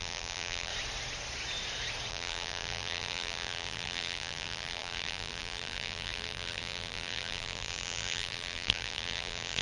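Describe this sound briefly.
Dense, steady chorus of summer insects.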